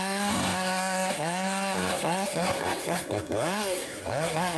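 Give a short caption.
Stihl chainsaw running at full throttle while cutting through a large conifer log, its engine pitch wavering as the chain loads up and recovers in the wood.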